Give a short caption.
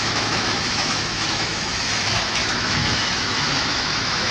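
Freight train of tank wagons rolling past: a steady, even noise of wheels running on the rails, with a low hum underneath.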